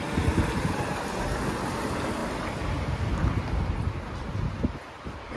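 Wind buffeting the phone's microphone in uneven low gusts over a steady hiss of street ambience, easing off near the end.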